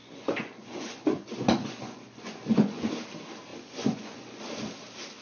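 Irregular rustling and crinkling of plastic wrapping, with light knocks against the cardboard box, as a hoverboard is lifted out.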